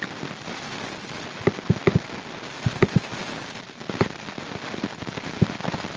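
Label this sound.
mouse click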